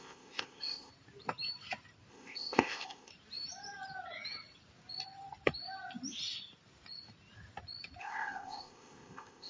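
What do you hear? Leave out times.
Birds calling outdoors.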